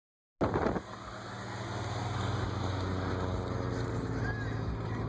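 After a brief silence, a loud knock about half a second in, then a car engine and road noise heard from inside a moving car, building slightly over a couple of seconds and then running steadily.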